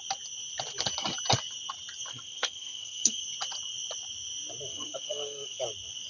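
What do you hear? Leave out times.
Steady high-pitched insect drone, like crickets or cicadas.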